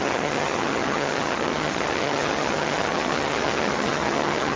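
Ocean surf breaking and washing up the beach as a steady, even hiss.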